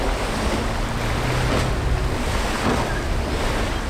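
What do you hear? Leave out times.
Outboard center-console boats pushing through rough, churning water: a constant rush and splash of wake and chop with wind buffeting the microphone, under the steady drone of an outboard motor.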